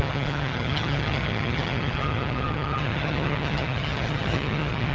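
Steady outdoor background noise: a constant low rumble with a hiss over it.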